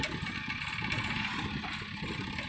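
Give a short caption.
Diesel engines of a Sonalika DI 42 tractor and a JCB backhoe loader working under load as the backhoe pushes the mud-stuck tractor, the engine noise rising and falling.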